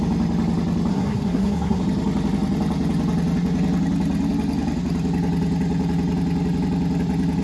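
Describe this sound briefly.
Loud motorcycle engine running steadily at low revs as the bike rolls in slowly and stops.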